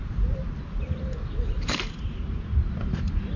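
A groundbait catapult fired once about one and a half seconds in: a short, sharp snap as a ball of groundbait is launched.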